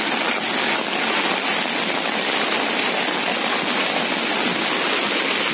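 Heavy rain falling and a flooded, fast-flowing river rushing by, heard together as a steady, even wash of water noise.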